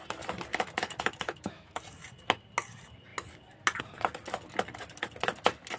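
A metal spoon stirring a wet mix of grated cauliflower and raw egg in a stainless steel bowl: quick, irregular clicks and scrapes against the bowl, thinning out for a moment in the middle.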